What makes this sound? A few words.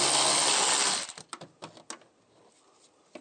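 power tool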